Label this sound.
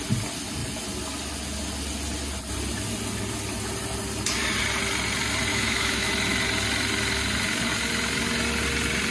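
running water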